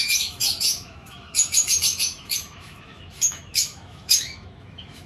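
A flock of small pet parrots chirping and chattering, with quick, high chirps coming in clusters and short pauses between them.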